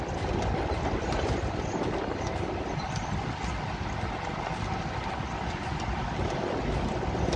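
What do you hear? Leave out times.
1985 Jeep CJ7's 4.2-litre straight-six engine running at cruising speed, mixed with steady road and tyre noise, heard from inside the cabin.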